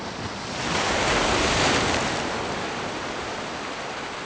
牛角聚落, Nangan Township - Sound wave
Sound wave, On the rocky coast
Zoom H6 +Rode NT4
福建省, Mainland - Taiwan Border, 14 October 2014